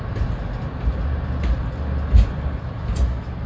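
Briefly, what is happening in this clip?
Broan ceiling exhaust fan running quietly: a steady low hum and rush of air.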